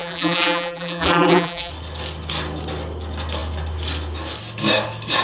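Coil of 3/16-inch steel brake tubing being handled and unwound, the metal line scraping and clinking against itself, with one sharp knock about a second in.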